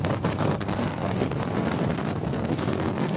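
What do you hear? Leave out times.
Steady wind rushing and buffeting over the microphone of a vehicle moving at road speed, with the drone of engine and road noise underneath.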